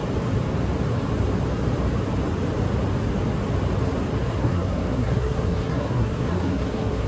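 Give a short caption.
Steady low outdoor rumble with no clear single source, the ambient hum of an open city rooftop.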